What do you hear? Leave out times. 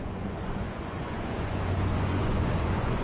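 A jeep's engine running steadily on a rough track, a low hum, under a steady rushing noise from the fast white-water river alongside.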